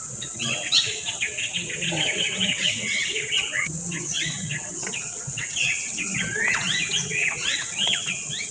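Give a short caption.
Birds chirping in clusters over a steady, high insect drone.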